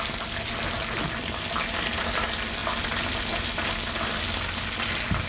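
Breaded chicken pieces shallow-frying in hot oil in a skillet: a steady sizzle, with a few faint ticks as the pieces are turned with tongs.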